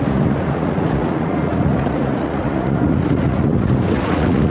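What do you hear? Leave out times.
Steady wind buffeting the microphone over a rush of harbour water and boat noise, with no clear events.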